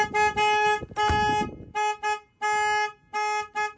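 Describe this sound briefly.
The alarm has been tripped by the door opening, and the Kenworth T680 semi's horn is honking in repeated short blasts of one steady pitch.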